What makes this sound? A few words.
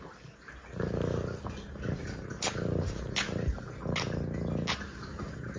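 cat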